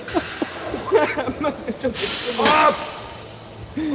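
People's voices without clear words: laughter and strained vocal sounds from a man pushing through a leg extension set, in a few short bursts, with a sharp click about two seconds in.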